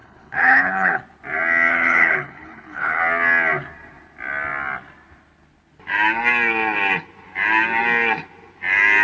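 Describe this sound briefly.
Fallow deer buck giving its rutting call, the short deep groan.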